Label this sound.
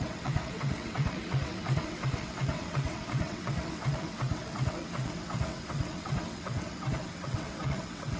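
steam locomotive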